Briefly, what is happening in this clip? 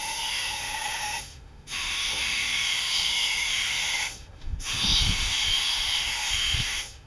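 Aerosol fogging oil sprayed through an extension straw into the engine's four throttle-body intakes, one after another.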